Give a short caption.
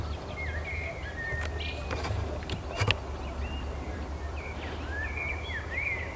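Wild birds singing in short, chirpy phrases on and off throughout, over a steady low rumble.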